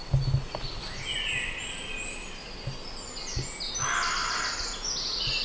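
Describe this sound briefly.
Several woodland songbirds singing, short repeated phrases of chirping notes overlapping one another.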